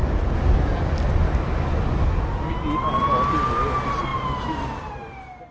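Emergency vehicle siren giving one slow wail that rises in pitch from about two and a half seconds in, then falls away, over a low street rumble. The sound fades out near the end.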